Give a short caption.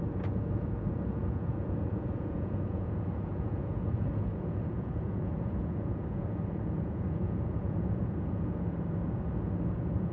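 Steady car cabin noise while driving: engine and road rumble heard from inside the moving car.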